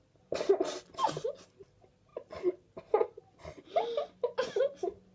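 Two girls laughing and coughing with their mouths stuffed full of marshmallows, in a run of short bursts starting about half a second in.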